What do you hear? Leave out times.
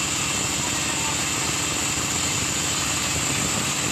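Sawmill band saw running steadily, its blade cutting teak planks with a loud, even machine drone and a high hiss.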